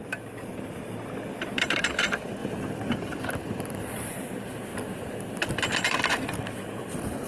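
Surface ski lift running at its bullwheel station: a steady low rumble with two short bursts of rapid metallic clicking and rattling about four seconds apart, as hangers and sheaves pass through.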